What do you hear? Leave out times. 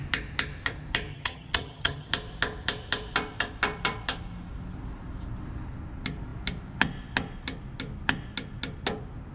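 Hammer tapping a locking pin into the gear of a Hale fire pump's bearing assembly.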